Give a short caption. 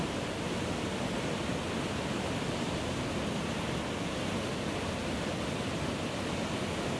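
Waterfall: a river's whitewater pouring down steep rock chutes and around boulders, a steady, unbroken rushing.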